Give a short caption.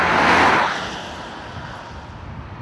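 Road traffic passing close by: a Mercedes-Benz coach goes past with its diesel engine running.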